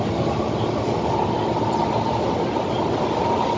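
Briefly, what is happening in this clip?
Cabin noise of a Kawasaki-built SMRT C151 metro train running along the line: a steady rumble of wheels and running gear.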